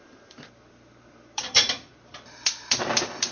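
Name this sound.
kitchen sounds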